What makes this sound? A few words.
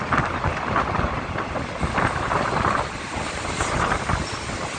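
train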